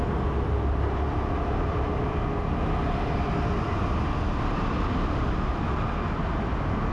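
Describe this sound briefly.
Motor scooter riding through city traffic: a steady rush of wind, engine and road noise.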